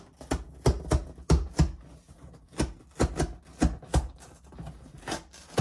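Cardboard shipping box being opened and handled by hand, unhurried: an irregular run of sharp taps and knocks on the cardboard, about three a second.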